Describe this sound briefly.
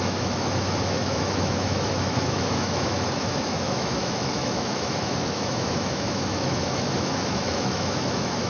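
Steady engine and propeller drone with rushing air inside the cockpit of a small turboprop plane on final approach for landing.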